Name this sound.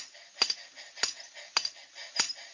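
steam hammer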